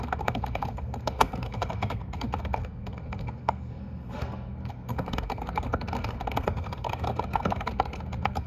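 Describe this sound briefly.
A long run of quick, irregular clicks and taps.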